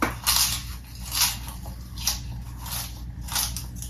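A person chewing something crunchy close to the microphone: faint, irregular crunches and clicks, the strongest about half a second in.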